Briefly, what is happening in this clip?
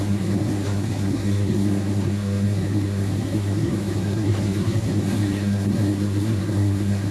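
Washing machine running with a steady low motor hum that does not change.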